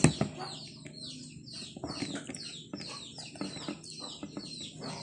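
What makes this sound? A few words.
bird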